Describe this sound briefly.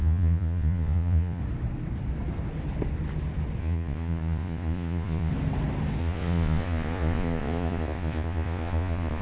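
Wind buffeting the microphone over a steady hum of road traffic, with the sea washing against the seawall.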